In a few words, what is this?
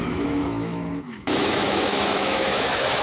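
race car engine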